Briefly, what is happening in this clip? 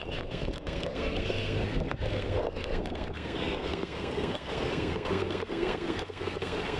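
Steady rushing noise of heavy rain and wind buffeting the phone's microphone over a flooded street.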